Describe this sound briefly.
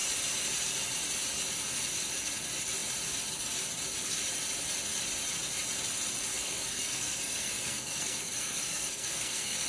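Bathroom sink faucet running in a steady stream.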